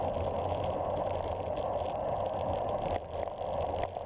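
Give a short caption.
Steady rush of wind over the microphone from a road bicycle descending at speed, with tyre noise on the asphalt.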